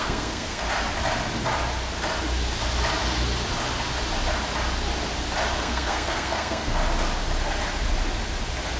while windows are open, Maribor, Slovenia - closed windows, raindrops